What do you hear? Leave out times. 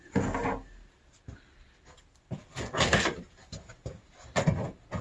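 Large cardboard shipping box being handled: short, irregular scrapes and rustles of the cardboard, in a few clusters with quiet gaps between.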